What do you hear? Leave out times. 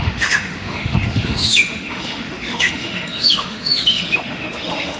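Chicks peeping in quick high chirps and adult chickens clucking as a small flock of Aseel and fancy chickens forages.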